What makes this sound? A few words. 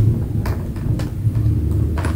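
zipper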